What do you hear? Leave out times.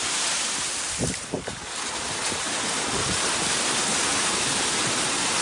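Several swimmers sprinting front crawl side by side.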